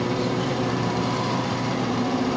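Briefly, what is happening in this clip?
Sawdust grinding plant running: an impact pulveriser and its blower and conveyors make a loud, steady machine drone, a hum of several steady tones over a dense hiss, without a break.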